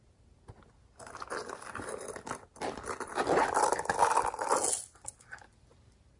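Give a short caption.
Hands handling small plastic toy containers.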